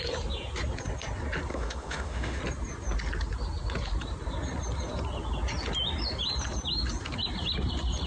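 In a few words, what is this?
bird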